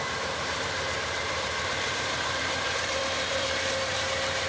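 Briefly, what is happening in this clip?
Amtrak P42DC diesel-electric locomotive pulling out with a passenger train.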